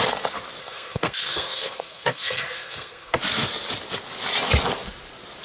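A long-handled hand digging tool driven into packed earth in a narrow trench: dull strikes every second or so, the hardest about four and a half seconds in, with loose soil hissing and scattering between them.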